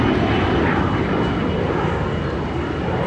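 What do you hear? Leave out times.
EMD SD40-2 diesel-electric locomotives idling: a steady low rumble from their two-stroke V16 diesel engines.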